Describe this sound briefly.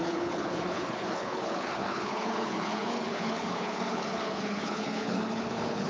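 Several dirt-track midget race car engines running together, their pitch rising and falling as the cars throttle off and back on through the turns and go past.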